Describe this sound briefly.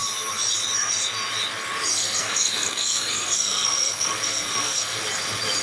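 Caowang CW1336 wall chaser with a grinding wheel, grinding a concrete floor.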